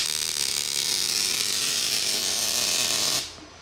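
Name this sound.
MIG welder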